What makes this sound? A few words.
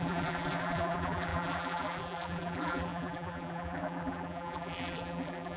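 truck engine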